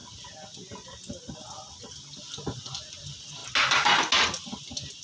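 Dough rings deep-frying in hot oil in a steel pan: a steady sizzle with small crackles. A little under four seconds in comes a short, louder burst of clatter and scraping as a utensil works against the pan.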